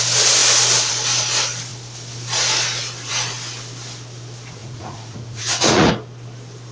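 Kitchen handling noises: a few short rustling, scraping sounds, then a single knock or thump about six seconds in, over a steady low hum.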